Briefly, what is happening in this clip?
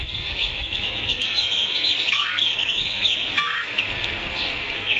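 Ospreys at the nest chirping while an adult feeds fish to its chicks: a continuous stream of rapid, high chirps, typical of chicks begging for food.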